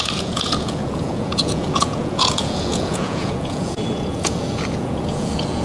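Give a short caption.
Biting and chewing into crispy pata, deep-fried pork knuckle, its crisp skin crunching.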